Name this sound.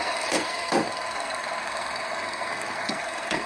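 knocks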